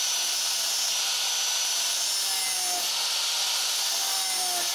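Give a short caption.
Angle grinder running steadily with a thin steady whine, its disc cutting shallow tine slots into the steel bowl of a forged rebar spork.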